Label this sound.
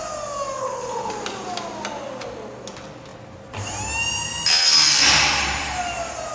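chain saw sharpener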